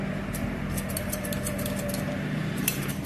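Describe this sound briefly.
Barber's scissors snipping through long hair over a comb: many short, sharp snips at an uneven pace, over a steady low hum.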